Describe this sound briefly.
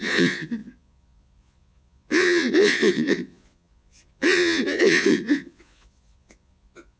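A man sobbing and wailing.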